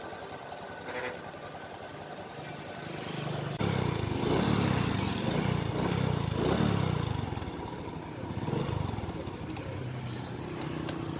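Honda Future X FI's 125 cc fuel-injected single-cylinder four-stroke engine idling, then revved up on the throttle about three and a half seconds in, twice rising and falling, before settling back to a steady idle.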